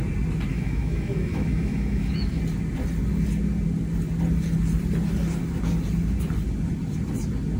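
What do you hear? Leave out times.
Steady low hum of room tone.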